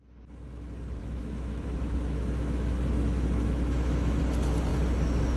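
Truck engine running steadily, with a deep low rumble and a constant hum. It fades in from silence over the first couple of seconds.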